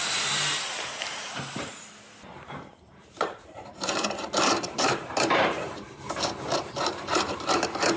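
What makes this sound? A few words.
circular saw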